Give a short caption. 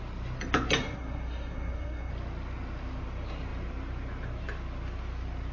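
A metal spoon clinking against a glass bowl and a plastic jar while a thick mixture is scooped out.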